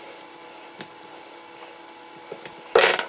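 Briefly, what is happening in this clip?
Hand-held stripboard track cutter twisted into the copper strips of a veroboard to cut the tracks: several short scrapes in separate groups.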